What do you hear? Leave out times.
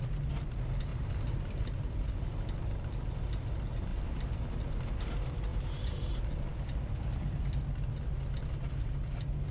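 Inside a semi truck's cab while driving: a steady low rumble of the diesel engine and road noise.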